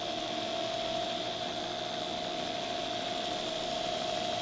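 Belt grinder running steadily with a steady whine, as a steel knife blade is held against the belt on a small contact wheel to clean up its rough profile edges.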